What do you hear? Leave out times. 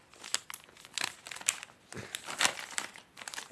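Plastic sweet and chocolate wrappers crinkling and rustling as they are handled.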